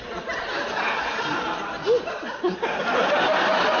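Sitcom audience laughing, swelling louder about three seconds in.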